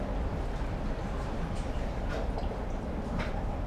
Klaipėda, Lithuania, on a pier's stones
5 May 2016